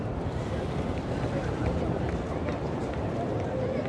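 Steady background noise of a busy city street: a constant hum of traffic and the indistinct voices of passers-by.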